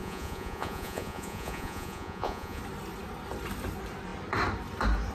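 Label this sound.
mixing bowl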